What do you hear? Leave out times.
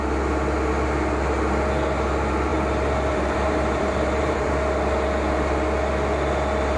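Diesel engine of a Case 1107 EX vibratory soil compactor running steadily as it works.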